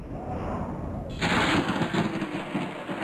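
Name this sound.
thunder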